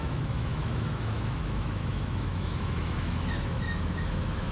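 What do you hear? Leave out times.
Honda Click 125i scooter's single-cylinder engine running under steady riding and traffic noise.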